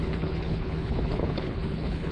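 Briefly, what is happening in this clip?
Road vehicle in motion, heard from on board: steady engine hum and road noise, with wind buffeting the microphone and frequent small rattles and knocks.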